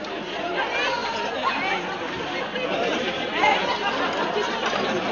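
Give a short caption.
Many voices chattering at once, an unbroken babble with no single clear speaker.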